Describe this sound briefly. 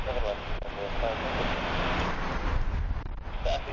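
Strong wind rumbling on the microphone over the drone of an approaching Airbus A380's four jet engines, with people talking at intervals.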